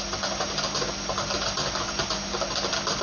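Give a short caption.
Typing on a computer keyboard: quick, irregular key clicks in runs, over a steady background hum.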